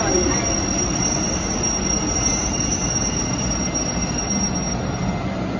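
Train pulling slowly into an underground station: a steady rumble with a thin high squeal that fades out about five seconds in.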